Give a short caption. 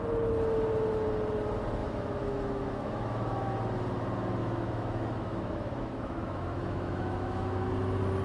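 New Flyer DE60LF hybrid articulated bus with a Caterpillar C-9 diesel and GM-Allison EP50 hybrid drive, running over a steady low drone.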